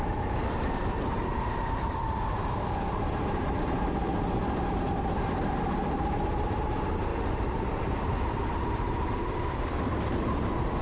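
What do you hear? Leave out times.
Racing kart engine heard onboard during a race lap, its pitch climbing and falling repeatedly as the driver accelerates and lifts, over a steady low rumble.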